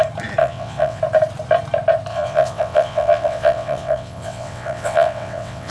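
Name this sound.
cooking fire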